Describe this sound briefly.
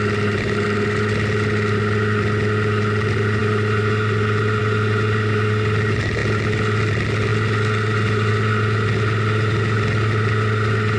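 Simson Schwalbe KR51/2 scooter's 50 cc single-cylinder two-stroke engine running steadily under way, heard from on board. Its pitch creeps up slightly.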